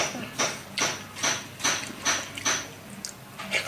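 A child chewing a mouthful of rice with wet mouth smacks, in an even rhythm of about two and a half a second, then a few uneven smacks near the end.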